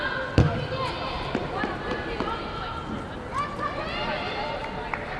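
Women footballers shouting and calling to one another on the pitch, with one sharp thud of the ball being kicked about half a second in.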